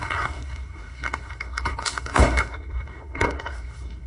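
Handling noise from a small coated-canvas key case being picked up off a wooden desk: faint rustling, with a sharp click about two seconds in and softer clicks around it.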